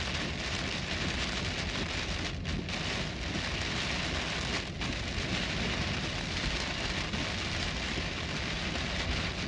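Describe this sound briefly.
Heavy rain pelting a moving car's windshield and roof, heard from inside the cabin: a steady, dense hiss over a low rumble of tyres on the wet road.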